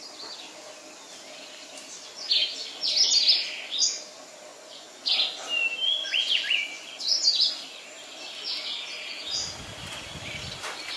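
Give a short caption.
Several birds chirping and calling in short, high phrases throughout.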